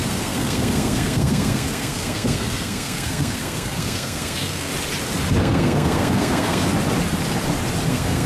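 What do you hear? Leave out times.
Rain falling steadily.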